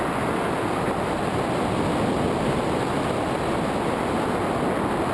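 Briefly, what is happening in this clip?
Airflow rushing steadily over a camera microphone mounted on a hang glider's wing during flight. The noise swells slightly a few times.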